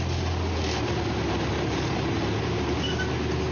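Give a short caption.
Amusement-park miniature train's engine running under way.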